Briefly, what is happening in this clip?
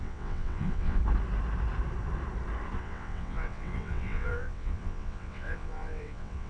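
Wind rumbling on the raft-mounted camera's microphone while paddles dip into calm river water around an inflatable raft, with faint, indistinct voices now and then.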